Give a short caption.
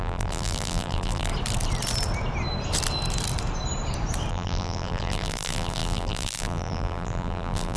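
Ice cracking and crackling.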